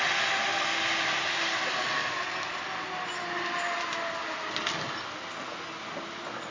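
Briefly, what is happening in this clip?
Heavy logging machinery at work.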